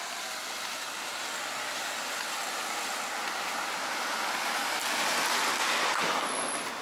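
A road vehicle passing by: tyre and engine noise swells to a peak about five and a half seconds in, then fades. A sharp click comes at the peak and another near the end.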